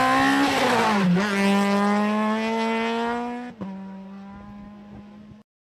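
Citroën C2 rally car engine at high revs, its pitch climbing with a brief dip about a second in, then climbing again. Near four seconds it gives way to a quieter, more distant rally engine holding a steady note that fades and cuts off about half a second before the end.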